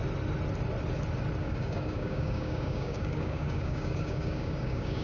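Slow-moving road traffic: the engines of a tanker truck, a van and cars make a steady low rumble.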